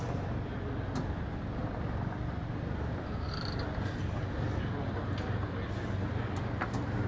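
Steady low hum of an indoor public space with faint background voices, and a few light clicks.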